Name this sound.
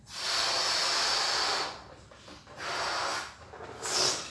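balloon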